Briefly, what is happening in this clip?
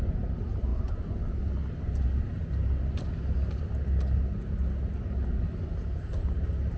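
Engine running steadily with a low rumble.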